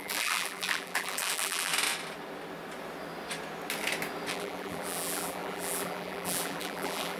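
Small metal computer screws clinking and rattling as a hand rummages through them, busiest for a second or two near the start, then a few scattered single clicks.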